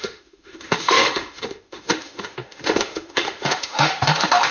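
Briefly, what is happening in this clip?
A small green tin case being handled and opened by hand.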